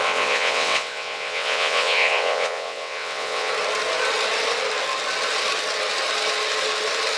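O gauge electric model freight train running past close by: a steady mechanical clatter and rattle of the cars' wheels on three-rail track, mixed with the running gear of the locomotive.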